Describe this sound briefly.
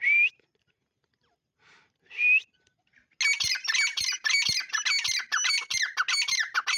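Grey francolin (teetar) calling.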